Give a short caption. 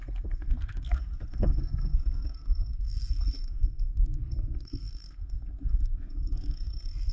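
Choppy water slapping and lapping against a Hobie Compass pedal kayak's hull in irregular splashes over a low rumble.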